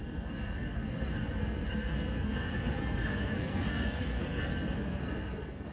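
Train running through a station, a loud steady rumble with a high steel wheel squeal held throughout, cutting off suddenly at the end.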